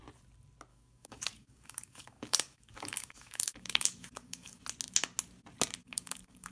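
Slime being squished, pressed and pulled off a tabletop by hand, giving rapid, irregular sticky clicks and small pops. They are sparse for the first second and then come thick and fast.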